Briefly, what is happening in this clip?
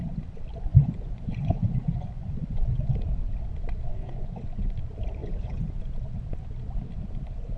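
Underwater sound through an action camera's waterproof housing: a steady, muffled low rumble of water moving past as the diver swims, with faint scattered clicks.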